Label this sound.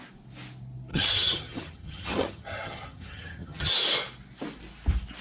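breathing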